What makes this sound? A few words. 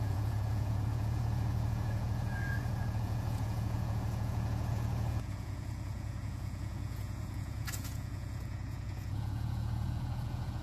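engine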